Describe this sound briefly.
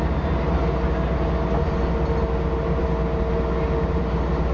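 Mercedes-Benz O405NH bus's engine and drivetrain running steadily while driving, heard from inside the passenger cabin: a constant low rumble with a steady whine over it.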